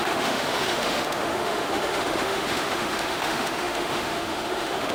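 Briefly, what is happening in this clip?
Bicycle tyres rolling on a dirt road, with the bike's rattle.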